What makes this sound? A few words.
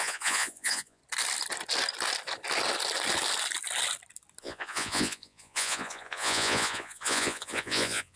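plastic bag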